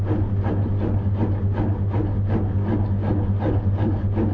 Sound effects > Objects / House appliances
Some clean up using iZotope RX11 and rendered in Reaper.